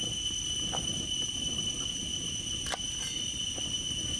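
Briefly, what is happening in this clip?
Steady high-pitched drone of insects, with a few sharp knocks of a cleaver striking a wooden chopping board.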